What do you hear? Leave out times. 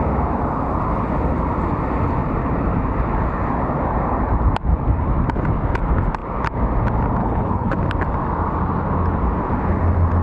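Road traffic on a multi-lane road heard from a moving bicycle: a steady rush of passing cars and trucks over a low rumble.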